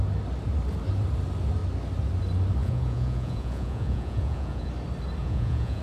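City street ambience: a steady low rumble of road traffic with the murmur of a crowd of people talking and walking.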